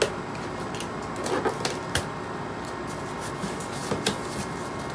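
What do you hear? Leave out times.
Hands handling a cardboard shipping box: scattered taps, scrapes and rustles of cardboard as it is turned and its top flaps are pulled open.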